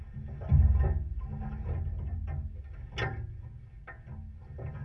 Juodkrante, Lithuania, rusty wire
Rusty barbed wire found at abandoned buildings. Contact microphones
20 July 2022, 14:05